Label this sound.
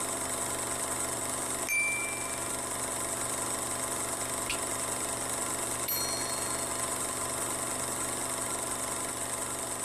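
sound effects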